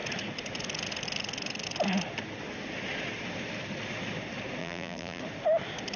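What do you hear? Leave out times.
Overhead fishing reel clicking in quick runs as a fish is played on the line. Two short squeaks.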